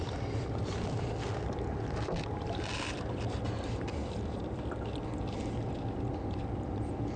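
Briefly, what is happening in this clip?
Steady outdoor wind and lapping-water noise, with a faint steady hum.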